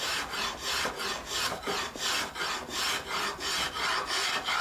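Spokeshave cutting along a wooden guitar neck by hand: a quick series of short scraping strokes, about three a second, as the neck is shaped.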